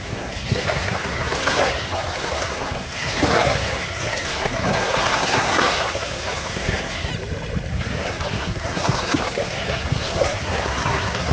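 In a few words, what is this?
surf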